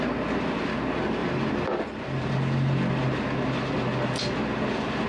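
A man tasting a neat whisky: a small glass is set down on the table with a sharp click about one and a half seconds in, then a low closed-mouth hum, and near the end a short hissing breath through the teeth, over a steady room hum.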